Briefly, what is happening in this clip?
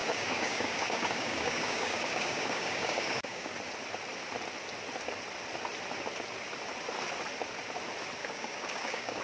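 Steady rush of a shallow river flowing over rocks.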